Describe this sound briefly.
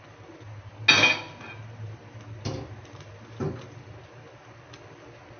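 Whole blue swimming crabs tipped from a glass bowl into a dark metal wok, their hard shells clattering against the pan.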